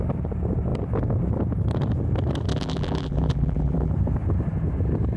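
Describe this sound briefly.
Road noise of a vehicle driving: a steady rush of tyres and wind over a low engine hum.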